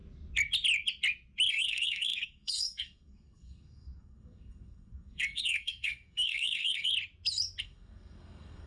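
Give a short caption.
Orange-headed thrush singing in five bursts of rapid, trilled and slurred whistled phrases separated by short pauses, over a steady low background hum.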